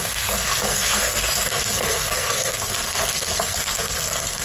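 Whisked yogurt sizzling in hot oil with ginger-garlic paste in a nonstick wok, stirred steadily with a wooden spatula: an even frying sizzle with light scraping strokes of the spatula.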